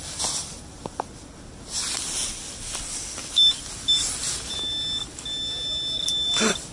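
Handheld metal-detecting pinpointer probe giving a single high-pitched beep: two short beeps, then a long steady tone as it closes on a coin lying in wood chips. This is the pinpointer signalling that the target is found. A brief rustle of wood chips follows near the end.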